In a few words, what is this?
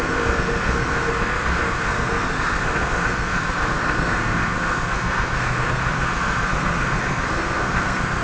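rumble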